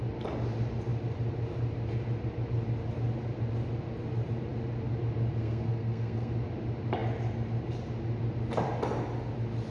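Steady mechanical hum of an overhead cooling unit in a chilled butchery room. A few brief knocks and scrapes from a boning knife and meat on a plastic cutting board come about half a second in, around seven seconds and near nine seconds.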